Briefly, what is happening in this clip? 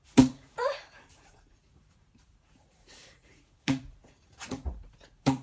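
A long cardboard tube striking something in a series of sharp knocks with a short low ring.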